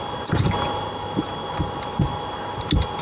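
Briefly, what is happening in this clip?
Campervan side window being unlatched and pushed open on its stay: a few soft knocks and clicks from the latches and frame.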